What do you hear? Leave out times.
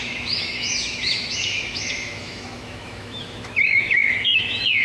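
Small songbird singing.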